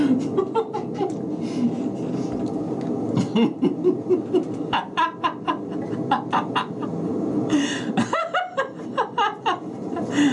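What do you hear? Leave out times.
A man laughing hard in runs of quick, breathy bursts, over a steady low rushing noise.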